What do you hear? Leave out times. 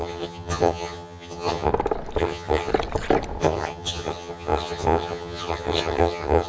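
A metal utensil stirring thick, wet banana bread batter of mashed banana, eggs and yogurt in a glass mixing bowl. The strokes are fast and continuous, with quick repeated clicks of metal against the glass.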